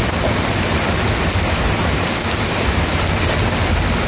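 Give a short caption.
Heavy rain from a sudden shower pouring down steadily: a dense, even hiss with many sharp ticks of individual drops striking.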